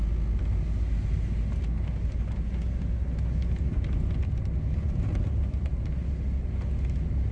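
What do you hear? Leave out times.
A car's engine and tyres heard from inside the cabin while driving on a wet road: a steady low rumble.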